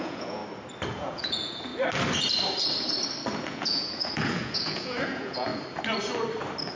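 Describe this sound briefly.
Basketball game on a hardwood gym floor: the ball bouncing, repeated short high sneaker squeaks, and players' voices, echoing in the large hall.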